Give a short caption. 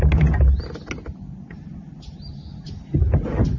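Knocks and handling noise on a fishing kayak.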